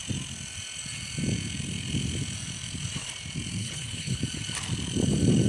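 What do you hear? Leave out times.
Kabolite RC hydraulic excavator working its arm and bucket in gravel.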